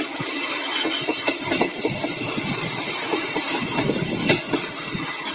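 Train of passenger coaches rolling past at close range, the wheels knocking and clacking irregularly over the rail joints.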